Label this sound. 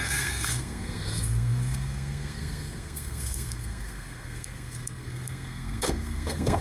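car door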